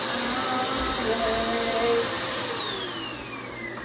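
Bagless upright vacuum cleaner running with its hose wand in use. About two-thirds of the way in it is switched off, and the motor whine falls in pitch as it spins down.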